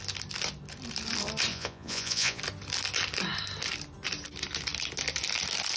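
Clear plastic packaging bag crinkling as hands peel it open and pull it off, in a busy run of sharp crackles.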